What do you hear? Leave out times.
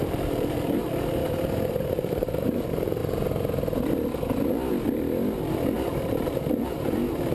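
Off-road trail motorcycle's engine running under way.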